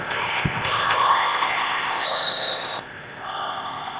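A volleyball hit once with a sharp smack, just over half a second in, among players' and spectators' voices in a large gym.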